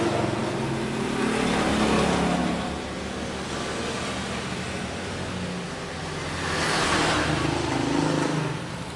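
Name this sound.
road traffic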